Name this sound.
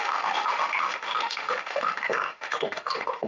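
applause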